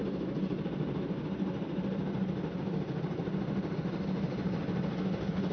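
German class 41 steam locomotives working an empty wagon train as they approach: a steady rumbling noise from the exhaust and running gear, with no separate beats standing out.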